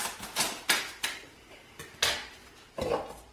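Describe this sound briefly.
Scattered clicks and knocks of kitchen items being handled.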